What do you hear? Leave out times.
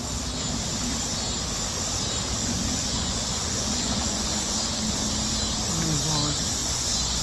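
A steady chorus of insects chirring, with a low rumble underneath.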